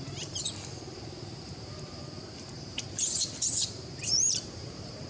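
Infant long-tailed macaque giving short, high-pitched squeaks and cries. One comes about half a second in, a quick run of them about three seconds in, and a squeal that rises then falls about a second later.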